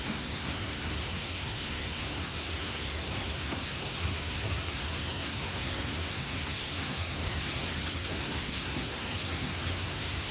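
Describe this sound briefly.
Steady, even hiss of noise, like rain or static, with a few faint ticks scattered through it.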